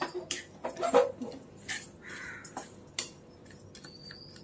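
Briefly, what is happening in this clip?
A spoon scraping and knocking against an iron kadhai as chopped almonds and cashews are stirred and warmed in a little ghee.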